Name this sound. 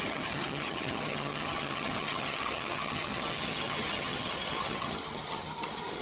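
model train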